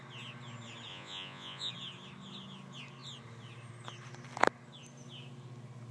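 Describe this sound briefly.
Purple martins calling in flight around their colony.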